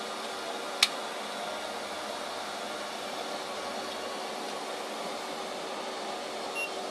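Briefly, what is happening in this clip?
Steady machine hiss with a constant low hum inside a small submersible's cabin, typical of its ventilation and drive running.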